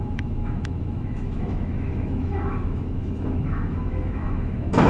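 Steady low rumble of a ferry's engines, with a couple of faint clicks about half a second in and a brief loud burst of noise near the end.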